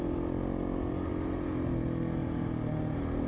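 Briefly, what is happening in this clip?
KTM motorcycle engine running while riding, its pitch dropping and climbing again several times as the throttle and gears change.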